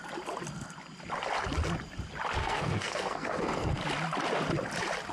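Water sloshing and splashing in uneven swells around an angler wading through a shallow river.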